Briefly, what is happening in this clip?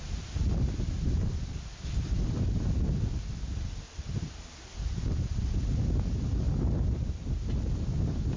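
Strong wind buffeting the microphone.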